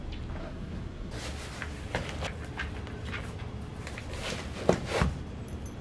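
Shoelaces on a running shoe being pulled and tied: faint rustling and light clicks, with a sharper tap about four and a half seconds in.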